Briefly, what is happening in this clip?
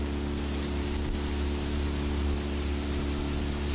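Outboard motor on an aluminium jon boat running steadily under way, holding one even pitch with no revving, over a constant hiss of wind and water.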